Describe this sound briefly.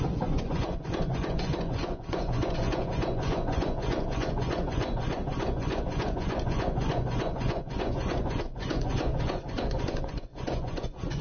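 Mechanical power hammer rapidly and steadily pounding a red-hot blank of truck leaf-spring steel on the anvil, forging it into a cleaver blade. The blows come in an even, fast rhythm over the machine's low running rumble.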